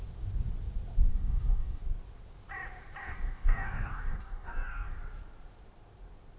from/behind window, Mladinska, Maribor, Slovenia - september sounds
crows and others ...